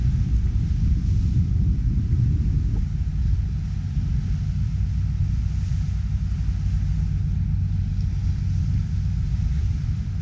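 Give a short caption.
Ferry boat's engine running at steady cruising speed: a constant low rumble that holds the same level throughout.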